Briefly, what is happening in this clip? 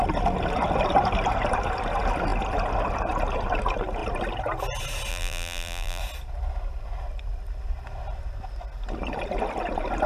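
Scuba diver breathing through an open-circuit regulator underwater.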